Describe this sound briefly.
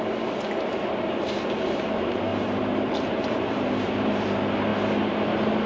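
Steady engine and tyre noise of traffic on a wet street, heard from inside a car with a city bus running close alongside.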